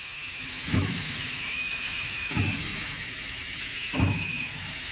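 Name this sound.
food machine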